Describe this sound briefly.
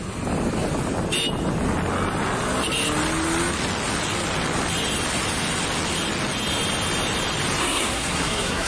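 Yamaha R15 V3 sport motorcycle's single-cylinder 155 cc engine running hard at speed under a dense, steady rush of wind and road noise.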